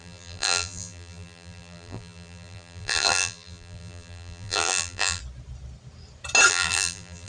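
Metal spoon clinking and scraping against a glass baking dish and a saucepan rim while spooning syrup over a cake: about six short, irregularly spaced clinks.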